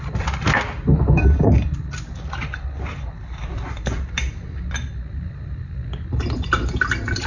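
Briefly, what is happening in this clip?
A metal spoon clinks against a glass mason jar while stirring powder, with a few sharp knocks.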